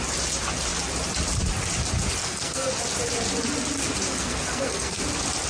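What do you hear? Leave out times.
Steady rain pattering, many small drops ticking, with faint voices in the background.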